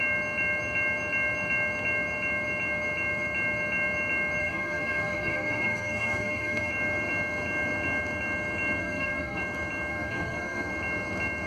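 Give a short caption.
Railway level-crossing warning bell ringing steadily in fast, even strikes. Under it is the low rumble of an approaching freight train led by GE ES44DC diesel locomotives.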